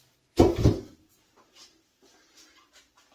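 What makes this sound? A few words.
headstock cover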